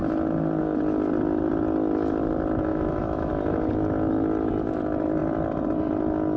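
Small engine running steadily at one constant speed, a dense even hum that does not change.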